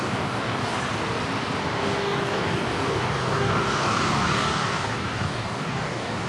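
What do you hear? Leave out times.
Steady road traffic on a busy multi-lane city road, swelling louder a couple of times as vehicles pass close by.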